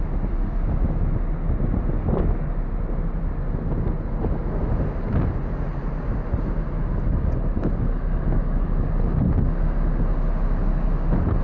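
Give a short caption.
Wind rushing over the microphone on the open deck of the Ogasawara Maru ferry under way, over the ship's steady low engine drone, with a few brief knocks.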